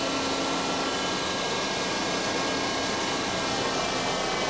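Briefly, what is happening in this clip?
Ship's hydraulic anchor windlass running.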